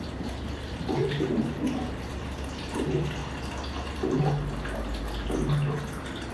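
Water sloshing and slapping in short pulses, about one every second, over a steady low engine rumble.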